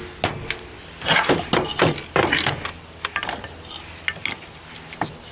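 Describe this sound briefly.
Rubber mallet striking a screwdriver whose tip is set against the edge of a rust-stuck driveshaft center support (carrier) bearing, driving it off the shaft.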